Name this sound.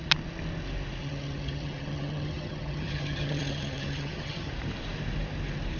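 boat engine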